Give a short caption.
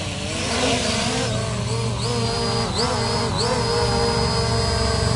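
SG906 Pro quadcopter's brushless motors and propellers whining in flight, the pitch dipping and climbing back several times as the throttle changes, steady in between.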